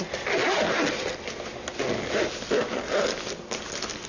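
Metal zip on a fabric Orla Kiely train case being drawn shut around the top compartment: a run of scratchy zipping with handling rustle.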